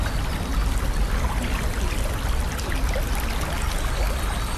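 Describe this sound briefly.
Steady rush of trickling water, with a low rumble underneath.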